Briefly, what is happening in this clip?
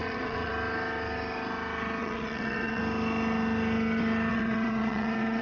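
Hydraulic baler's electric motor and pump running with a steady droning hum, holding one pitch.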